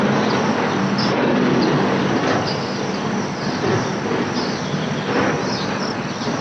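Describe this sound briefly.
Crickets and other insects chirring steadily.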